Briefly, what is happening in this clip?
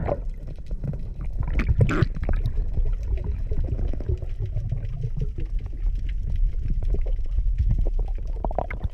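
Underwater sound picked up through a GoPro Hero 4's waterproof housing.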